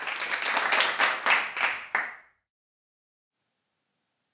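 Applause, a dense patter of many hands with sharp single claps standing out, cutting off suddenly about two and a half seconds in.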